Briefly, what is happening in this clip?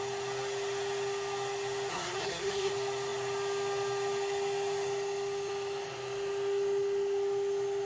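High-speed spindle of a DIY CNC mill running with a steady whine while a small end mill engraves a round aluminium bar.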